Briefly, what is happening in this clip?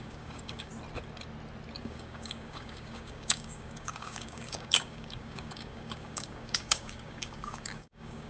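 Close-up chewing and biting of a fried Korean-style mozzarella corn dog and buffalo wings, with scattered crisp crunches and mouth clicks.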